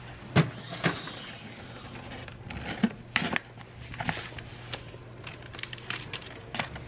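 A cardboard shipping box being handled and closed by hand: scattered taps and knocks on the cardboard, with scraping and rustling between them, over a faint steady low hum.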